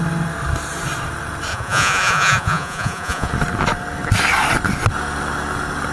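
Magni M16 autogyro's engine and rotor running steadily as it rolls across a grass field. Two rushes of louder noise and two sharp knocks close together come about four seconds in, the second knock the loudest.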